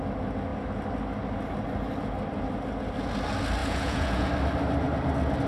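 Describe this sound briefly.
EMD GP38-2 diesel-electric locomotive engine running steadily.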